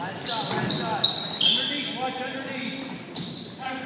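Basketball game play on a hardwood gym floor: a ball bouncing and sneakers squeaking in short high chirps, echoing in the hall, with players' voices calling out.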